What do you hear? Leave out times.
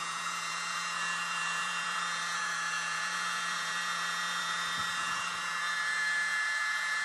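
Small handheld electric mini blower running steadily: a high motor whine over a rush of air, blowing wet acrylic paint outward across the panel to open a bloom.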